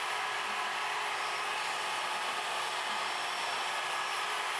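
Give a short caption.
ShapeOko CNC mill's router spindle cutting MDF with an end mill, a steady high motor whine over the rasp of the cut, with the dust-shoe vacuum drawing air through its hose at the same time.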